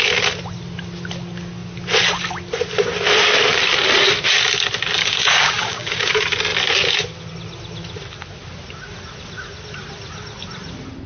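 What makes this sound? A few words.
fish splashing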